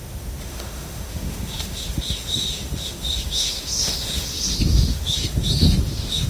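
A small songbird twittering, a rapid run of short high chirps at about five a second that starts about two seconds in and stops shortly before the end. Two low rumbles come near the end.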